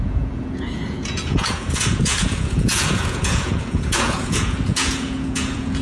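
Handling noise and footsteps while walking with a phone: a quick, irregular run of rustles and scuffs as clothing brushes against the phone, with a faint steady hum at the start and near the end.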